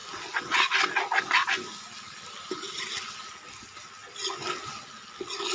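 Metal spatula stirring and scraping through chicken, potato and banana flower frying in a wok: a series of scraping strokes, several close together about half a second in, over a steady sizzle.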